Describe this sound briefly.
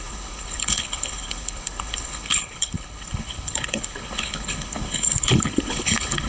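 Underwater sound of a diver handling an octopus, heard through the camera's housing: irregular water swishes with scattered sharp clicks and knocks.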